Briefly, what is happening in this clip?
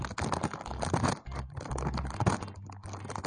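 Small plastic Lay's chip packet crinkling and rustling as a child pulls and twists at it, struggling to tear it open.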